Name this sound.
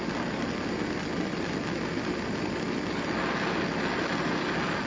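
propane torch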